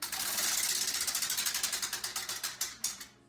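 Prize wheel spinning, its clicker ticking rapidly against the pegs on the rim. The clicks slow steadily as the wheel coasts down and stop a little past two and a half seconds in, when the wheel comes to rest.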